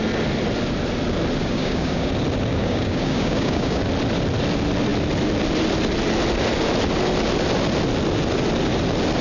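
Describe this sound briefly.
Snowmobile engine running under way.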